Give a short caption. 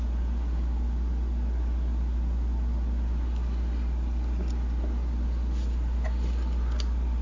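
A steady low hum throughout.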